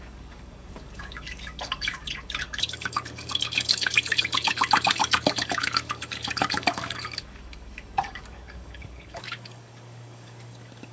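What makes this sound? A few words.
pouring liquid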